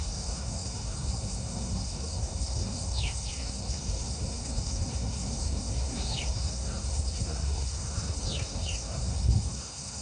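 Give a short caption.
Steady high-pitched insect chorus.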